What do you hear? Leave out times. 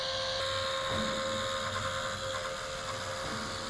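Five-axis CNC machine's high-speed spindle whining steadily as it mills a contoured block.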